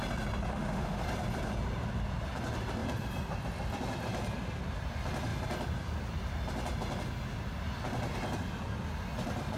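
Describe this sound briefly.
A container freight train hauled by a VL80S electric locomotive passes close by: a steady heavy rumble, with the repeated clickety-clack of wagon wheels going over the rail joints.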